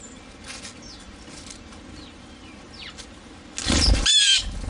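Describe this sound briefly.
Small wild birds at a ground seed feeder: scattered quick pecks and rustles in dry leaves, short flurries of wingbeats as birds land and leave.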